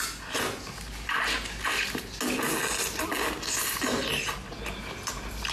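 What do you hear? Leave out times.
Close-miked eating of raw, sauce-marinated mantis shrimp: wet sucking and slurping of the meat from the shell.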